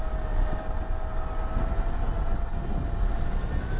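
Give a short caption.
Razor electric bike's upgraded motor whining at riding speed.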